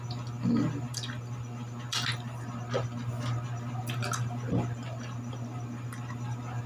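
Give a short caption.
A person chewing slices of sour, unripe mango, with wet mouth sounds and a scattering of short sharp clicks and smacks, over a steady low hum.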